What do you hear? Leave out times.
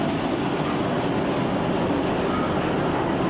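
FK-610BL semi-automatic finger joint machine running: a steady, loud mechanical din from its motors and feed, with scattered knocks.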